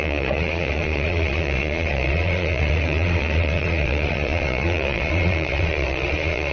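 Steady low machinery rumble with a hiss over it, heard inside an aircraft's lower-deck cargo hold, with one sharp knock near the end.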